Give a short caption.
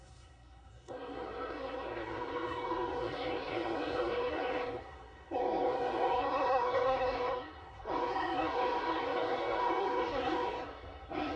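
Approaching BNSF freight diesel locomotive's multi-note air horn blowing a series of long blasts with a short one among them, the pattern sounded for a grade crossing.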